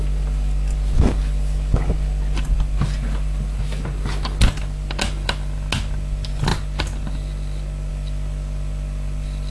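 Scattered light clicks and taps, about a dozen, bunched mostly between one and seven seconds in, over a steady low hum.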